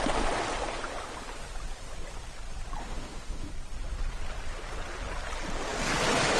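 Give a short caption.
Sea waves breaking on a shore.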